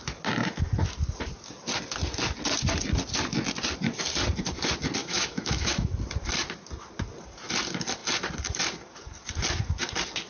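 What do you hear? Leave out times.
Kitchen knife shredding cabbage on a cutting board.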